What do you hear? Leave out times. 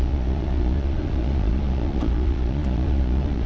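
Boeing 777-200ER's Rolls-Royce Trent 892 turbofan engines running at takeoff power during the takeoff roll, a steady loud deep rumble heard from a cabin window seat.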